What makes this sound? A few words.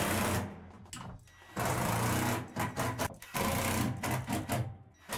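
cordless drill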